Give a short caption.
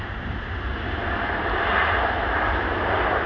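An airliner passing the runway edge.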